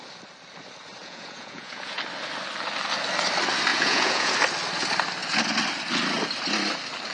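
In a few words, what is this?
quad bike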